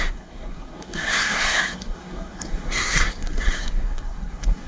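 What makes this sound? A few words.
kayak paddle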